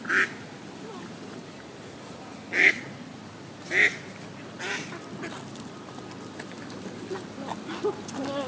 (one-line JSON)
{"title": "Oxford, Oxfordshire, Reino Unido - Upper Fisher Row", "date": "2014-08-14 13:00:00", "latitude": "51.75", "longitude": "-1.27", "altitude": "61", "timezone": "Europe/London"}